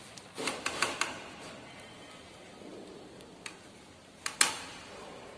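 A cake knife clicking against a serving plate as cake slices are lifted onto it. There is a quick run of four or five sharp clicks about a second in, a single click a little past halfway, and a louder pair near the end.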